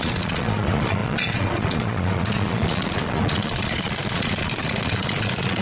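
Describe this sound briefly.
Handheld laser welder at work on thin metal sheet: a steady low machine hum throughout, with scattered clicks and taps.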